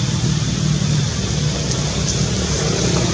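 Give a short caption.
Steady low rumble with an even hiss of outdoor background noise, with no distinct events.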